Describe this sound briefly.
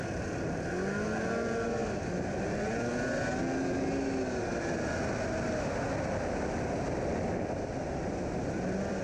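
Snowmobile engine running under way, its pitch repeatedly rising and falling as the throttle is worked, over a steady rushing noise.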